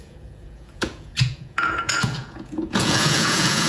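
A few light knocks, then about three seconds in a countertop blender starts and runs loud and steady at full speed, blending a watery green chutney of mint, coriander, chillies, garlic and ginger.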